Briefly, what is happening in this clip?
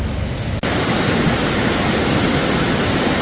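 Steady rushing of a fast-flowing mountain stream.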